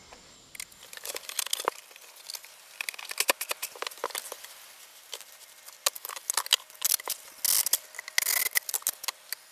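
Scattered small clicks, taps and rustles of hands handling screws and a cordless drill-driver, with a couple of longer rustles near the end.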